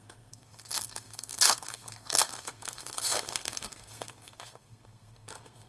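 Foil wrapper of a Donruss Optic baseball card pack being torn open by hand, crinkling and ripping in irregular bursts, loudest about one and a half seconds in.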